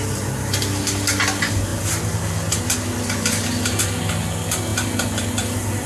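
Wooden chopsticks stirring liquid egg in a copper tamagoyaki pan, tapping and scraping the pan in a run of light, irregular clicks. Under them the egg mixture sizzles faintly, with a steady low hum.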